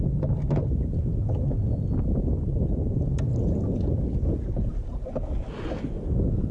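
Wind buffeting the microphone of a kayak-mounted action camera on open ocean: a steady low rumble, with a few light knocks and a brief rushing hiss about five and a half seconds in.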